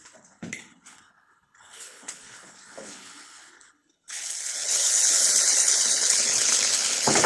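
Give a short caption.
Egg-and-flour-coated slices of giant puffball mushroom frying in hot oil in a pan.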